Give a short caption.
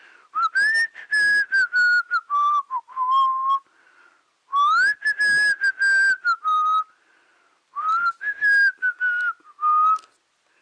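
Furby toy whistling a tune through its speaker: several phrases of gliding whistled notes with short pauses between them, and sharp clicks among the notes.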